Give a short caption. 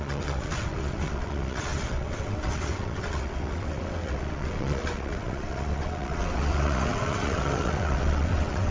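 London double-decker bus running, heard from inside on the upper deck: a steady low engine and road rumble that swells a couple of times, with scattered rattles and clicks from the bodywork.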